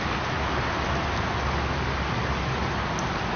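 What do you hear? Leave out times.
Steady rushing of a small, fast river flowing over shallows.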